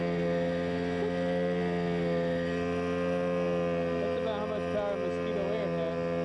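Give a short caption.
Mosquito Air homebuilt helicopter in flight, heard from on board: its engine and rotor run steadily at an even, unchanging pitch.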